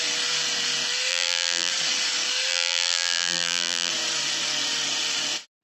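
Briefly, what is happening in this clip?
Handheld angle grinder running with its disc grinding down the wooden handle of a homemade cleaver: a loud, steady whine whose pitch sags slightly as the disc bites into the wood.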